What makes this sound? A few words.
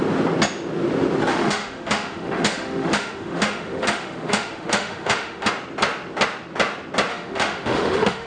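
power hammer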